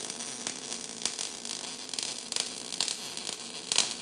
Sound of welding works. Please write in the comments where you used this sound. Thanks!